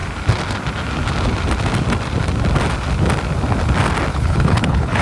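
Strong wind buffeting the microphone with a low rumble, over storm surf washing up the beach in foamy swashes. The hiss of the wash swells louder about four seconds in.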